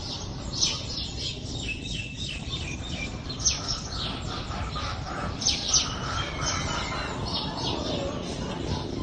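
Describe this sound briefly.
Small birds chirping in the background: many short, high chirps coming irregularly, over a steady low background hum.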